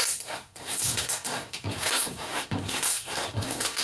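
Foam slime packed with styrofoam beads being squeezed and kneaded by hands, giving a continuous irregular run of crackling little pops.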